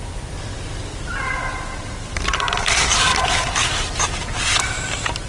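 Hunting hounds baying in the distance on a swamp rabbit's trail, one drawn-out bawl near the start. Dry brush and leaves then crackle and snap loudly for about three seconds as someone pushes through the thicket.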